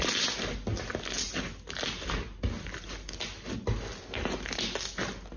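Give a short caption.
Hands squeezing, stretching and poking a large pink slime, making irregular wet squelching and crackling sounds.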